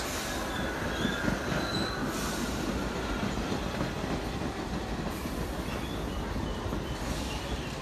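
MTA R68/R68A subway train running into the station along the platform track, a steady loud rumble of wheels on rail. Brief high-pitched wheel squeals come about one and a half seconds in.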